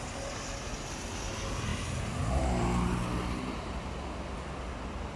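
Passing traffic on a rain-soaked street: a steady hiss of tyres on wet asphalt, with a passing vehicle's engine note rising in pitch and growing louder about two and a half seconds in.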